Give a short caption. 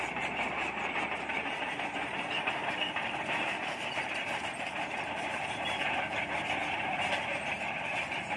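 Shantui SD22 crawler bulldozer's diesel engine running steadily under load while it pushes earth with its blade, its steel tracks rattling.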